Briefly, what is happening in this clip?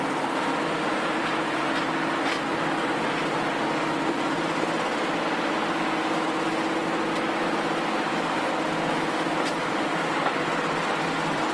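Class 55 Deltic locomotive's Napier Deltic diesel engine working as the train pulls away, heard close behind the locomotive. It is running on only one of its two engines.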